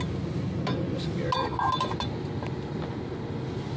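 Cooking pot and spoon clinking as the pot is taken off the camp stove's flame: a knock about a second in, then a quick run of sharp, ringing clinks, over a steady low hum.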